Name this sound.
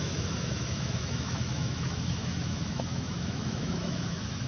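background noise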